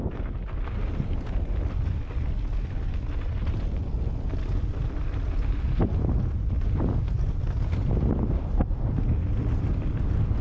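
Wind buffeting a helmet-mounted camera's microphone as a mountain bike rolls fast down a dirt trail, over the steady crunch and rattle of tyres on loose dirt and gravel. A few short knocks from the bike hitting bumps come in the second half.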